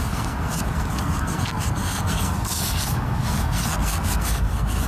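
A cloth rag wiping and rubbing the oil filter mounting surface on the engine, a quick run of scratchy strokes over a steady low rumble.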